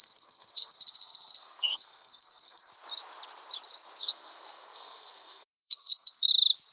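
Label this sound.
songbird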